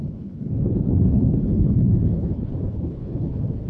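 Low rolling thunder that comes in suddenly and swells about a second in, over a faint hiss of rain.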